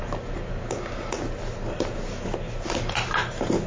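Light clicks and taps of hands handling an aluminium briefcase and its contents, scattered at first and bunching into a quick run of sharper clicks about three seconds in.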